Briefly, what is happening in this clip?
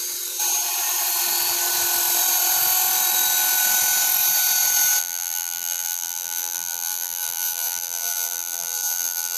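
Small radio-controlled helicopter flying: its motor and rotor give a steady high-pitched whine.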